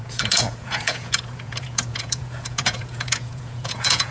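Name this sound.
ratchet wrench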